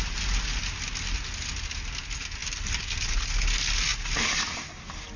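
Rain pattering on the roof and windshield of a parked van, many small drop ticks over a low steady rumble. Clothing rustles briefly near the end.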